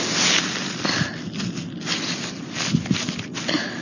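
Dry grass rustling and crackling close to the microphone as it is pushed through by hand. It is louder for about the first second, then drops to scattered small crackles.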